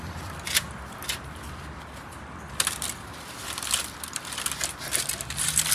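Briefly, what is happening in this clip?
Light crinkling, scattered clicks and scrapes of a spit-roasted nutria being handled and carved on foil and a plate, over a low steady hum.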